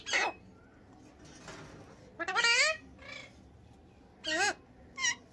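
Alexandrine parakeet giving about five short calls with quiet pauses between. The loudest comes at the very start, and some waver up and down in pitch.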